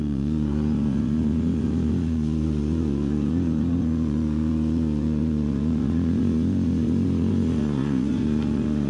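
ATV engine running at high, steady revs, dipping briefly about two seconds in and again about seven and a half seconds in.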